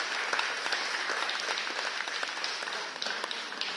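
A group of people applauding, many hands clapping at once, thinning out toward the end.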